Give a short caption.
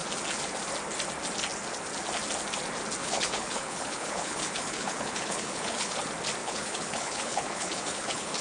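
Steady rain falling during a storm, an even hiss of rainfall with many separate drop hits ticking through it.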